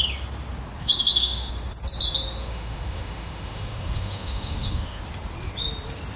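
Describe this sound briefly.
European robin singing.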